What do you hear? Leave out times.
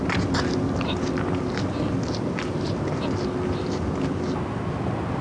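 Footsteps on a paved street.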